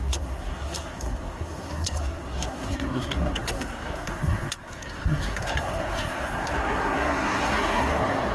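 Eating noises in a car, sharp lip smacks and finger-licking clicks, then sips from a plastic water bottle, over a steady low rumble of road traffic coming through the open car window. In the second half a passing vehicle swells up and fades.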